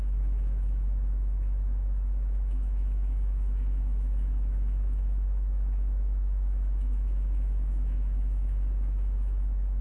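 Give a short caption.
Rotating electric fan running steadily with a deep rumble and low motor hum, over the even hiss of rain falling on concrete.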